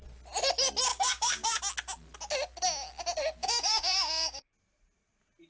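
High-pitched laughter in rapid repeated 'ha' bursts for about four seconds over a steady low hum, both cutting off abruptly near the end.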